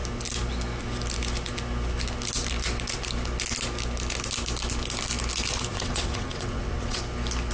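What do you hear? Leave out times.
Crinkling and crackling of small jewelry packaging handled in the fingers while a pair of earrings is unwrapped.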